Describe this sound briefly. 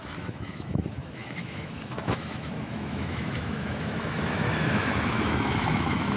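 An Audi Q3 SUV coming up from behind and driving slowly over cobblestones, tyres rumbling on the stones with the engine running, growing steadily louder as it draws level.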